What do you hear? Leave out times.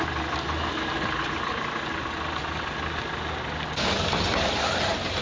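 Vintage vehicle engines running as they idle and move off.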